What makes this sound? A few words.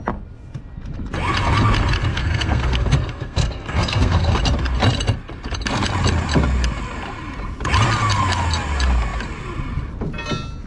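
anchor windlass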